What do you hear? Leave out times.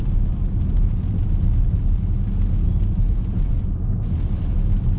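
Steady low road and engine noise heard inside the cabin of a car driving on a wet road.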